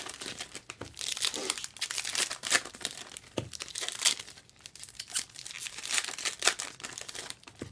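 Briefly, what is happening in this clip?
Packs of 2023 Topps Allen & Ginter baseball cards being torn open, their wrappers crinkling in irregular bursts.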